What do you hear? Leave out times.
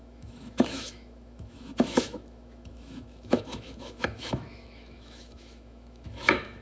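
Chef's knife chopping a peeled potato on a wooden cutting board.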